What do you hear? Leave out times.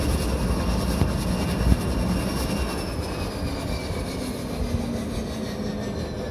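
Twin-engine turboprop airliner taxiing.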